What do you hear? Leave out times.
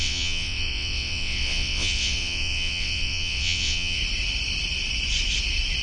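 Crickets chirping in a steady, continuous high trill.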